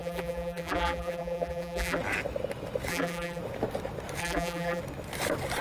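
Kitchen knife cutting food on a wooden cutting board: sharp knocks of the blade on the board about once a second, with fainter ticks between.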